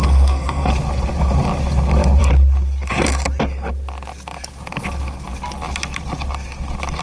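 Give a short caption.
Rumble and wind buffeting on a handlebar-mounted action camera as a 2017 Fuji Jari 1.5 gravel bike rides over rough, rutted grass, with frequent clicks and rattles from the bike jolting over bumps.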